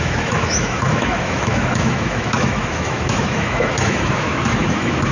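A basketball being dribbled on an outdoor hard court: about ten sharp bounces, roughly every half second to second, slightly uneven.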